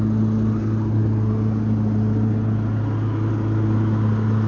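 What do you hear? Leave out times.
Cub Cadet XT1 riding lawn mower engine running steadily at constant speed, a deep even hum with a few overtones that swell and fade gently.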